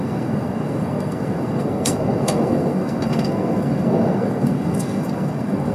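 Steady running rumble of a Shinkansen train heard inside the passenger cabin as it passes through a station at reduced speed. Two sharp clicks come about one and a half seconds in.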